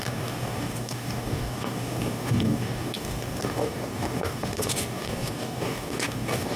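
Scissors cutting a strip of duct tape lengthwise: faint, irregular snips and crinkles of the tape.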